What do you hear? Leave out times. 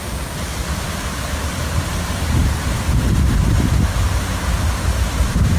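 Artificial waterfall pouring down a rock wall into a pool: a steady rush of falling water, with a few irregular low rumbles.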